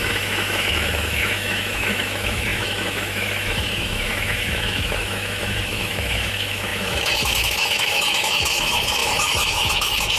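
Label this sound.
aerosol cream can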